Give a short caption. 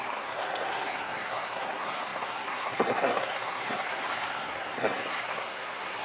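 Steady din of farm machinery working in a field, heard from a distance, with a few short knocks or clatters now and then.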